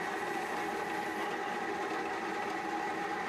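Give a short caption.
Wood lathe running steadily with a constant motor hum.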